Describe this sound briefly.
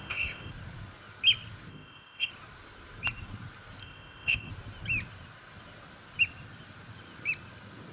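A bird calling repeatedly.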